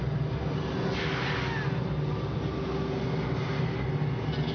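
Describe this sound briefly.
A loud, steady low rumbling drone with a held tone through the arena's sound system as the concert opens.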